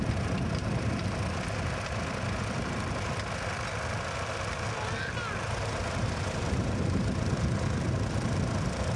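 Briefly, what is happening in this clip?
Vintage tractor engine running steadily while the tractor drives across tilled soil pulling a rotary cultivator.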